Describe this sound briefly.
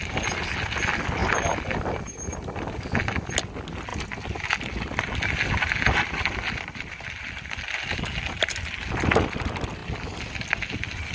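Mountain bike rolling down a gravel trail, picked up by a camera on the handlebars: tyres crunching over gravel, with frequent small clicks and knocks as the bike rattles over bumps.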